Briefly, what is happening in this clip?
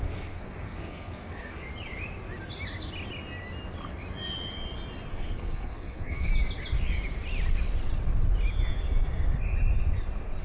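Birds chirping and calling.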